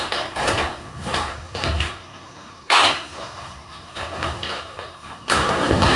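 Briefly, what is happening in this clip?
Scattered plastic clicks, knocks and clunks from handling a switched-off Dyson DC25 upright vacuum cleaner, its motor silent.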